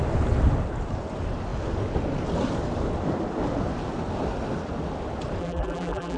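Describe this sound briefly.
A steady test-tone beep.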